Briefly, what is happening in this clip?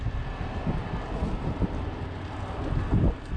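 Wind buffeting the microphone as a low, uneven rumble.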